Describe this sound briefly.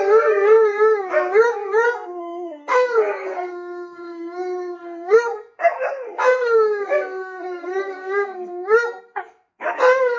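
An Alaskan Malamute and a Siberian Husky howling together in long, wavering howls with their voices overlapping.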